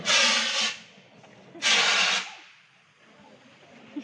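Portable fire extinguisher discharging in two short hissing bursts, each about half a second long and about a second and a half apart. It is aimed at a gas flame at an LPG cylinder's valve, and the flame is put out.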